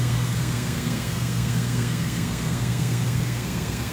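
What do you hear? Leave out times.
Twin piston engines and propellers of a Cessna 402C droning steadily, heard inside the cabin in flight.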